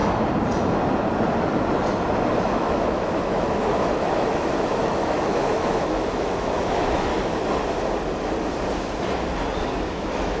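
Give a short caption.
New York City subway B train pulling into an underground station and running past the platform: a steady rumble of wheels on rail with clickety-clack.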